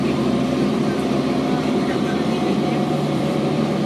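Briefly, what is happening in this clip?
Diesel engine of a 2007 Orion VII transit bus running under way, heard from inside the passenger cabin.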